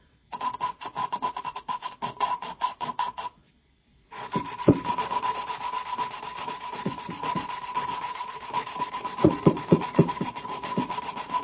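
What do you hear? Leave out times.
Valve lapping: a new intake valve in a Honda XR200 cylinder head is spun rapidly back and forth on its seat with a suction-cup tool, the valve face grinding against the seat through lapping compound with a gritty rasping. It comes in quick runs of strokes, broken by several short pauses.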